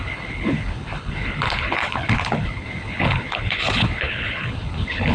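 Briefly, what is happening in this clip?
Plastic comic-book sleeves crinkling and clicking as bagged comics are handled and shuffled, in two clusters of short crackles.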